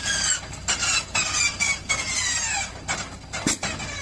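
Shvetsov ASh-62 nine-cylinder radial aircraft engine being started: a high starter whine that slowly falls in pitch, broken by several sharp cracks, the strongest near the end, just before the engine catches.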